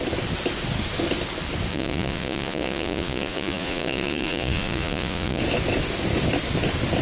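Steady wind rumble on the microphone in an open field, with faint short high chirps scattered through the second half.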